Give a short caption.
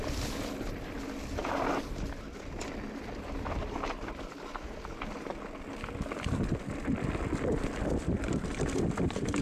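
Mountain bike being ridden on a dirt trail: wind buffeting the microphone over the rumble of tyres on the ground.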